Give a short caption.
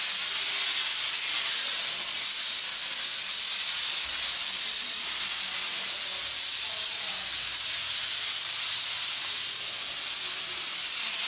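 Biemmedue steam sanitizer's hand lance blowing a continuous jet of hot steam, a steady high hiss.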